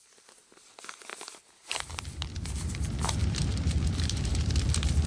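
Rain ambience: a low rumble that comes in about one and a half seconds in and slowly swells, with scattered sharp ticks and drips over it. Before that, only a few faint clicks.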